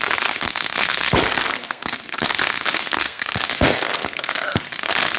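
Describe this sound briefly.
Consumer aerial fireworks going off: a dense crackle of many small pops, broken by a handful of louder bangs from shells bursting at uneven intervals.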